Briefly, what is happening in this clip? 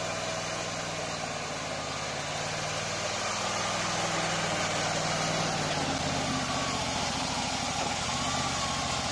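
Mini loader's engine running steadily as the machine carries a bucket loaded with dense soil and lifts it on its hydraulics.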